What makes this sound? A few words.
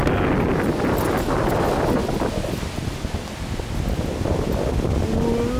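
wind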